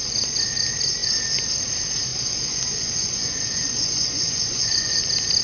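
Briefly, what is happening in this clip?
Night insects, crickets, trilling steadily in a continuous high pitch.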